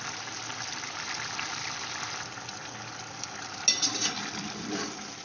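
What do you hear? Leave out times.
Rice and chickpeas boiling hard in an aluminium pot, a steady bubbling hiss as the water cooks down into the rice. A few short metal clinks and knocks of the lid or spoon against the pot sound over it.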